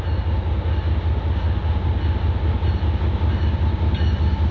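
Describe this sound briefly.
CSX freight train's diesel locomotives rumbling louder as they approach.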